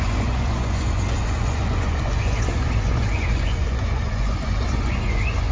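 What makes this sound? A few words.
tractor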